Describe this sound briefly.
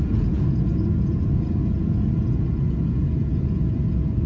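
Boeing 777-300ER's GE90-115B turbofans at takeoff thrust, heard from the cabin over the wing: a loud, steady roar with a heavy low rumble through the takeoff roll, liftoff and initial climb.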